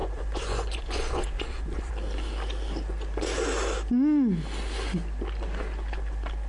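Wet tearing, biting and mouth-smacking sounds of eating a sauce-covered braised pork intestine roll (kun chang), with puffs of breath blown onto the hot food. About three and a half seconds in, a short loud hum rises and falls in pitch.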